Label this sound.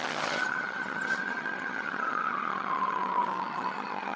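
siren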